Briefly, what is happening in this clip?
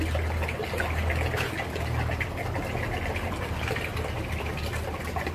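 Water trickling steadily into a concrete fish pond, with light ticks and clicks through it.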